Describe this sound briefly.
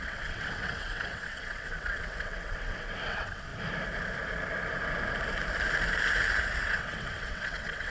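Skis hissing and scraping over packed snow on a downhill run, mixed with wind rushing past the microphone.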